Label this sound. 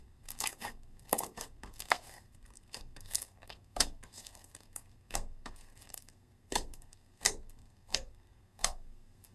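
slime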